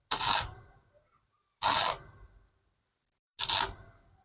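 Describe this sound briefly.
Stick (arc) welder laying four short tack welds on a steel power-window regulator gear.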